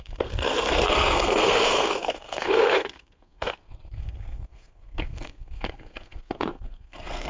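Handling noise from a small plastic pot of gritty succulent potting mix: a long crunching rustle of about two and a half seconds, then scattered clicks and short scrapes.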